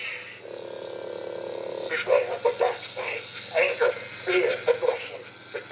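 Talking Yoda figure playing its recorded sound through its small speaker after its button is pressed: a short hiss, then a steady hum for about a second and a half, then Yoda's voice speaking.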